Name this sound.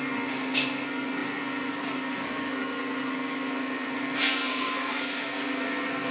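machine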